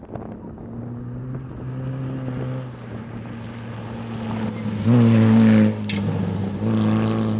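Volkswagen Kombi van's engine running hard at steady high revs while the van speeds and slides on a gravel road, with a rush of tyre and road noise underneath. It gets loudest about five seconds in.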